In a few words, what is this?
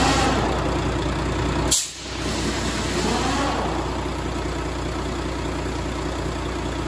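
diesel engine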